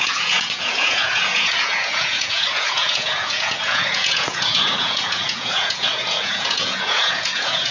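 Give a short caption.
Hailstorm: heavy rain falling with a steady hiss, dotted all through with sharp clicks of hailstones striking.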